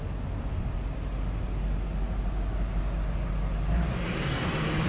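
Pickup truck running as it tows an enclosed trailer across the lot, a steady low rumble. About four seconds in it grows louder and brighter with an engine hum and tyre noise as it comes closer.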